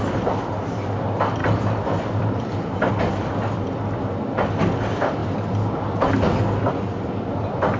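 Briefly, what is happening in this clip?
Toyohashi Railway T1000 'Hotram' low-floor tram running, heard from inside the car: a steady low hum with irregular clicks and knocks from the wheels on the rails.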